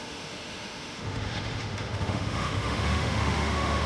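Motorcycle engine running at low revs. It comes in suddenly about a second in and then runs steadily, slightly louder.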